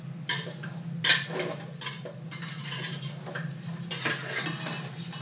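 Metal ladle stirring in a stainless steel stockpot, scraping and clanking against the pot at irregular moments, the loudest clank about one and a half seconds in. A steady low hum runs underneath.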